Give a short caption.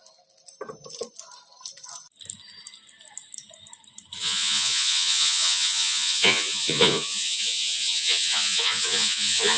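Frying in a pan on the stove: garlic and shallot pieces sizzle in hot oil, with knocks of a utensil against the pan.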